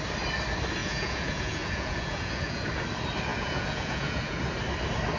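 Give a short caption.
Mixed freight train cars rolling past at about 60 mph: a steady, loud rumble of steel wheels on rail.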